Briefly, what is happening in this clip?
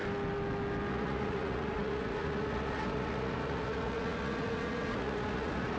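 Inline-four sportbike engine pulling steadily at high revs at highway speed, its pitch creeping slowly upward.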